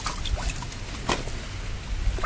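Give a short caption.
Water splashing and dripping as whole fish are lifted out of a steel bowl of water and laid on a wet banana leaf.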